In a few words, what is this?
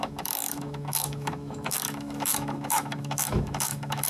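ratchet wrench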